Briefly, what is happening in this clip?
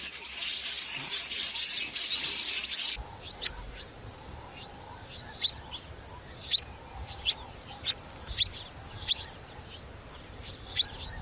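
Songbirds calling.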